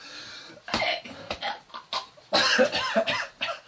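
A man coughing in a fit: a couple of single coughs about a second in, then a longer, louder run of coughs near the end.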